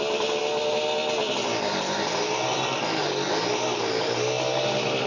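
Motorcycle engine revving hard as the stunt rider circles the vertical wooden wall of a well-of-death pit, its pitch rising and falling repeatedly with the throttle and each lap.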